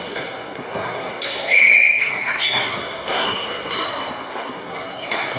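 A referee's whistle blows once, a short high blast about one and a half seconds in, echoing in a large sports hall. A few short, fainter high squeaks follow.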